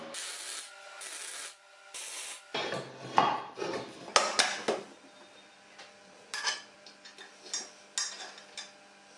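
Steel frame parts being handled and shifted on a concrete workshop floor: scraping, then a run of sharp metal knocks and clanks, the loudest a little after the first third.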